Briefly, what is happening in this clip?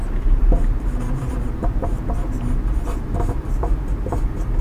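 Marker pen writing on a whiteboard.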